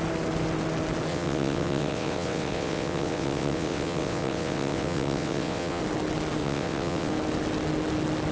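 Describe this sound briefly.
Onboard sound of an RC model airplane in flight: its motor and propeller run at a steady pitch against wind rushing over the microphone.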